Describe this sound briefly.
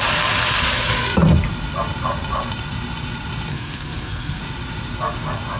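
Mung bean sprouts sizzling in a hot, oil-free pan.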